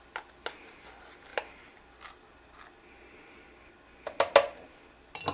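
Light clicks and taps of a plastic spice container and a measuring spoon being handled, with a couple of sharper clicks about four seconds in.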